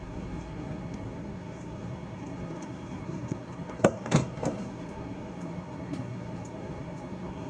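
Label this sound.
kitchen utensils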